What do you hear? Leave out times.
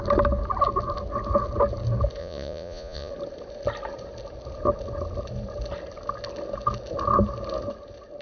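Underwater sound picked up by a diver's camera: a steady hum with faint crackle.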